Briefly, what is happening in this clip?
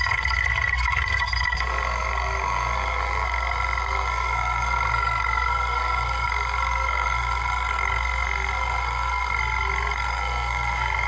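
Damaged Kalok KL-320 MFM hard drive, running on three heads with one arm cut off, seeking under a benchmark. First comes a rapid, uneven chatter of random seeks.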